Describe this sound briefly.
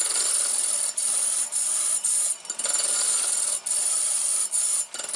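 Turning tool cutting into a large ebony root blank spinning on a big wood lathe: a loud, rough scraping broken by many sharp ticks.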